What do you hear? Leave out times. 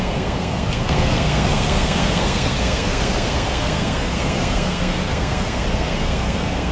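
Tropical-storm wind and heavy rain.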